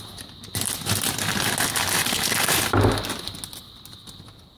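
Thin resealable plastic bag crinkling as it is pulled open and handled, with a thump about three seconds in as something is put down on the table.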